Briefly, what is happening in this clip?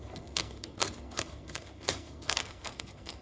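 Rolling pizza cutter slicing a toasted, meat-filled flatbread on a wooden cutting board, the crisp crust tearing under the wheel, after a spatula lifts it off a griddle. Irregular scrapes, clicks and knocks.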